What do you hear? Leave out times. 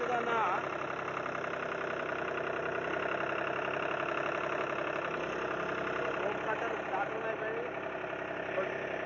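An engine running steadily throughout.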